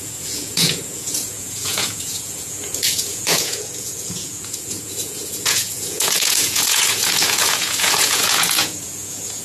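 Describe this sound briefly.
Homemade gym chalk blocks being crushed and crumbled in bare hands. The blocks give irregular sharp cracks and crunches as they break apart, with a couple of quieter pauses.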